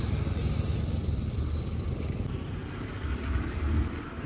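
Low, uneven rumble of motor vehicle engines and street traffic, with no speech.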